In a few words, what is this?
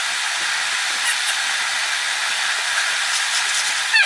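clapperboard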